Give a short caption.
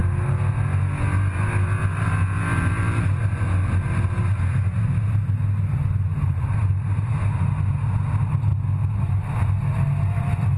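Car engine and road noise heard from inside the cabin on a track lap: a steady low drone, with the engine note climbing in pitch in places as the car accelerates.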